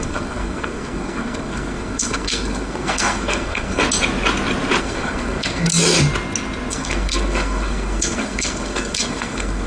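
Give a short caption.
A person slurping instant ramen noodles from a bowl at close range, in several long slurps.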